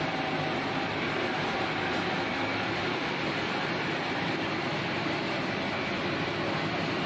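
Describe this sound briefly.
Asphalt paver's diesel engine running steadily under load as the machine lays hot-mix asphalt.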